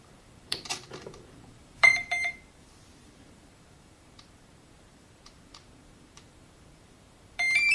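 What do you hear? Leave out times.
Flycolor brushless boat ESC beeping through its motor.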